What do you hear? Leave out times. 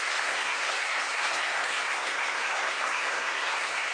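A large school audience applauding: a few scattered claps.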